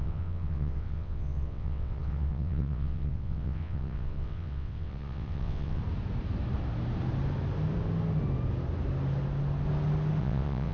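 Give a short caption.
Street traffic heard from a moving bicycle, with low wind rumble on the microphone throughout.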